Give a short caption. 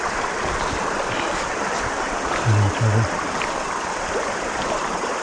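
Steady rush of a backcountry forest river flowing past.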